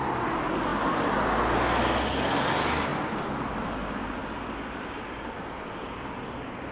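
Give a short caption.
Road traffic: a steady run of cars and other vehicles passing one after another, the tyre and engine noise swelling and fading as each goes by.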